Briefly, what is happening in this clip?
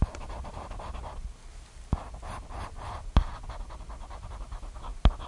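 Eyeliner brush stroking and scratching close against the microphone in quick, short strokes, with a few sharp taps.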